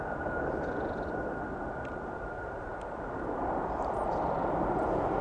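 Jet engine noise from an Airbus A340-500 with four Rolls-Royce Trent 500 engines, rolling out on the runway just after landing. It is a steady rush with a thin, steady whine, and it grows louder about halfway through.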